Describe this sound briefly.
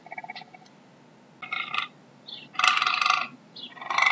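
Puma (cougar) calling: a string of short, high-pitched cat cries with pauses between them.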